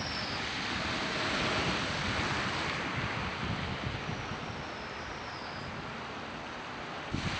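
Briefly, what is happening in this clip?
Cars driving through deep floodwater, their tyres throwing up spray.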